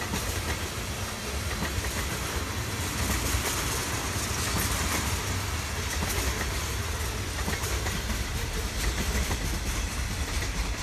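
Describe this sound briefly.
Freight train of tank cars rolling past: a steady rumble with the clatter of steel wheels over the rail joints.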